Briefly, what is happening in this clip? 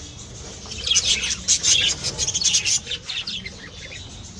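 Caged budgerigars and cockatiels chirping and chattering in dense, overlapping bursts, with short lulls a few times.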